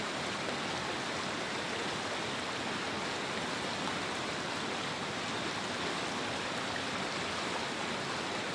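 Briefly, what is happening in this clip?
Fast-flowing river rushing steadily.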